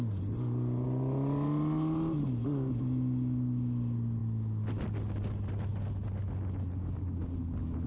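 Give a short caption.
2020 Suzuki Hayabusa's inline-four engine accelerating through the gears.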